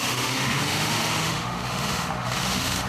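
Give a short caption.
Several compact demolition-derby cars' engines running and revving at once, their pitch rising and falling again and again as the cars accelerate and back off.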